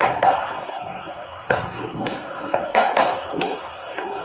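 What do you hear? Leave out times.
A metal spoon stirring a thick spice paste in a stainless-steel bowl.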